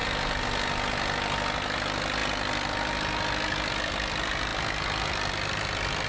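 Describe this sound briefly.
Vintage farm tractor engine running steadily.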